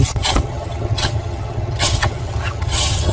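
Steady low rumble of wind on the microphone in an open field, with a few short rustling noises.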